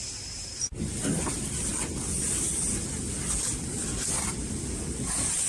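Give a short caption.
Paper rustling as book pages and loose printed sheets are leafed through.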